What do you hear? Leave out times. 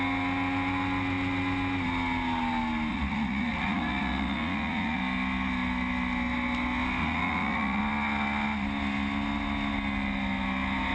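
Racing sportbike engine running at high revs, heard onboard at race speed with rushing noise.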